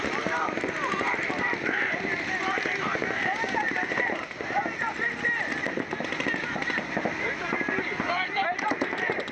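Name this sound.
paintball gun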